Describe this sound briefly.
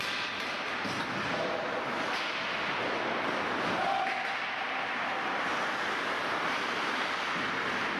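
Ice hockey play in an indoor rink: a steady scrape and hiss of skates on the ice, with occasional thuds and clacks of sticks, puck and boards, and faint voices from the players or crowd.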